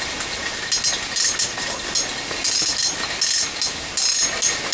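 Irregular light clicks and clinks, about a dozen short sharp ticks, from small metal tackle and a hand tool being handled at close range.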